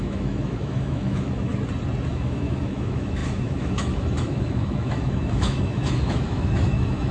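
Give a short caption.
New York City subway train running, a loud steady rumble with a low hum.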